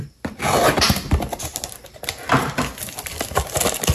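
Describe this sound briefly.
Retail trading-card box being opened and its cellophane-wrapped packs handled.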